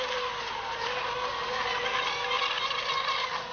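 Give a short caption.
Electric motors of several ECO Expert RC racing boats whining at speed, their pitch dipping and climbing again as the boats slow into the turns and accelerate out.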